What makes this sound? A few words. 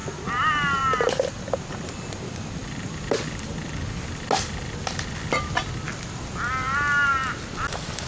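animal call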